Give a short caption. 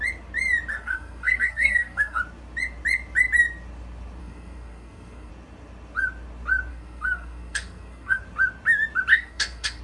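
Cockatiel chirping at its reflection in quick bursts of short up-and-down chirps.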